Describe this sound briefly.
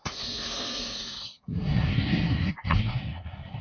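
A man breathing heavily into a headset microphone.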